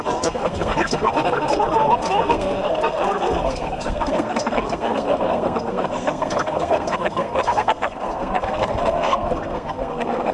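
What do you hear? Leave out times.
A flock of cockerels clucking and chattering close up, many overlapping calls at once, with scattered sharp clicks.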